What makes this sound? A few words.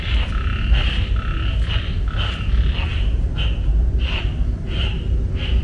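animal calls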